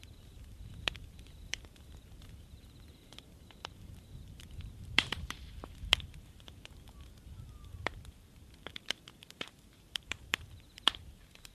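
Fire burning down to embers: scattered sharp crackles and pops from burning wood, with louder snaps about four and a half and five and a half seconds in and again near the end, over a low rumble.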